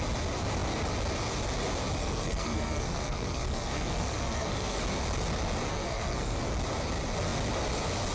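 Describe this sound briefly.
Debris flow of mud and stones moving down a gully, a steady, loud rumble of churning slurry and rolling rock.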